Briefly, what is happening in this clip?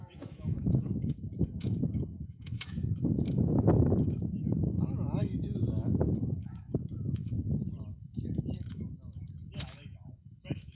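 Wind buffeting the microphone, a gusty rumble that swells and fades.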